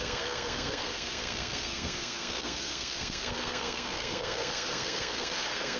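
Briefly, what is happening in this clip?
Pressure washer jet hissing steadily against the mini excavator's rubber track and undercarriage, over a steady mechanical hum.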